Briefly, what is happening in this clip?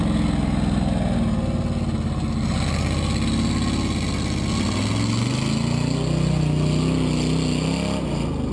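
Lifted Chevy Blazer mud truck's 350 Chevy small-block V8 revving up and down again and again under load, its pitch rising and falling several times.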